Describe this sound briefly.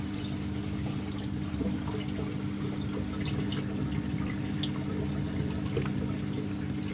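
Reef aquarium water circulating: splashing and trickling with scattered small drips, over a steady low hum.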